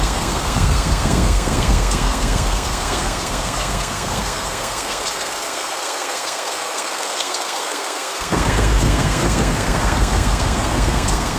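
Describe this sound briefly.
Steady rain with rolling thunder.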